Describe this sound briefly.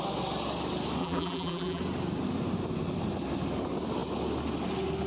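Hero motorcycle riding along with its engine running under a steady rush of road and wind noise.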